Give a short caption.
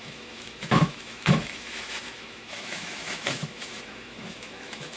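Plastic bubble wrap being gathered up and crumpled by a gloved hand: faint rustling.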